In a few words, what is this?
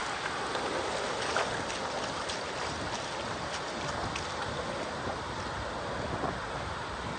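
ocean waves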